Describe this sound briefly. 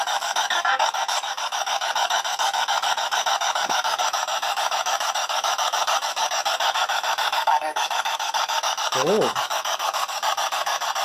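P-SB7 Spirit Box sweeping rapidly through radio stations: a steady, choppy hiss of static with brief voice-like fragments breaking through now and then.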